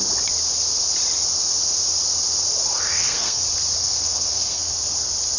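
Steady high-pitched buzzing chorus of cicadas, with a short falling sound right at the start and a short rising whistle about two and a half seconds in.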